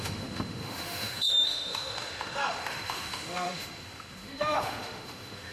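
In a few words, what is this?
referee whistle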